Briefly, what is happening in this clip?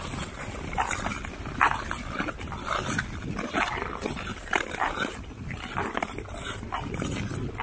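Ice skates striding over clear black lake ice.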